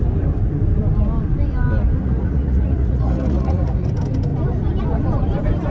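Sentosa Express monorail running, heard from inside the carriage as a steady low rumble, with people's voices over it.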